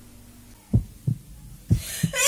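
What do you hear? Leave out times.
A few sharp thumps.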